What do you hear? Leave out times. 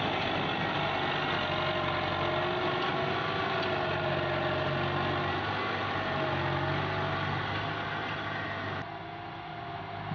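Kubota tractor's diesel engine working under load as its front blade pushes a heap of brush and branches.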